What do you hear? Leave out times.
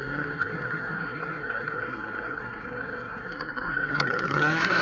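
A motorcycle engine running in slow traffic.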